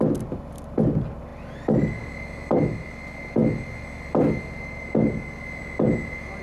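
Sledgehammer blows on a rough-cut timber beam, driving it into a tight notch in a post: eight heavy, evenly spaced strikes, a little faster than one a second.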